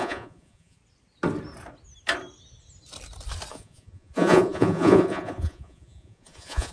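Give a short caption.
Dry firewood sticks clattering and knocking together as they are handled and laid by a fire, in a string of separate bursts.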